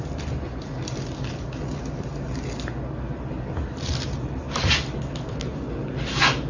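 Low steady hum with faint scattered clicks and three short soft rustles in the second half: light handling noises as a jar and the phone are moved about.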